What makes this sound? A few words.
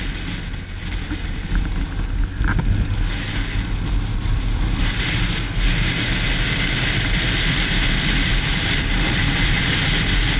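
motorcycle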